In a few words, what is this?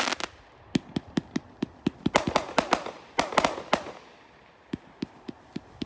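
fireworks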